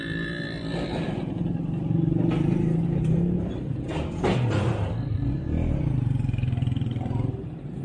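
Small motor vehicle engine running close by, its pitch dipping and rising again, with a couple of sharp knocks about two and four seconds in.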